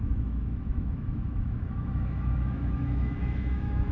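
Steady low rumble of a vehicle engine, with faint whining tones above it that slowly shift in pitch.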